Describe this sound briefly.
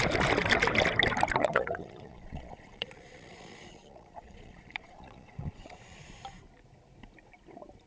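Scuba diver breathing underwater through a regulator.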